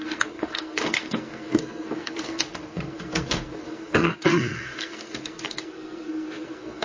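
Scattered clicks and knocks of hands handling tools and a circuit board on a workbench, with a louder clatter about halfway through, over a steady low hum.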